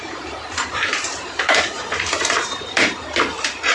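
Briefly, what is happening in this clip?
Irregular short knocks and clicks of objects being handled, about a dozen in all.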